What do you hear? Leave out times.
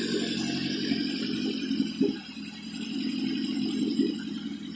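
Nissan SR20 2.0-litre four-cylinder engine running at a steady idle on a test stand.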